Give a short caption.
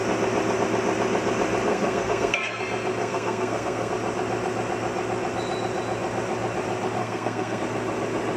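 Automatic napkin paper folding machine running steadily: a dense mechanical whir and fast, even rattle from its rollers and folding mechanism.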